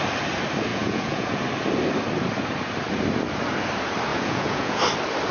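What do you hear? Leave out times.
Ocean surf breaking on the shore, a steady rushing wash that swells and eases slowly.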